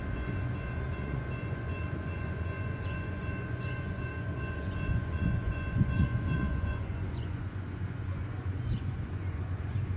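Amtrak train led by a GE Genesis diesel locomotive approaching, its low rumble growing. Over it a steady chord of several notes, typical of the locomotive's horn sounding for the crossing, is held and then stops about six and a half seconds in.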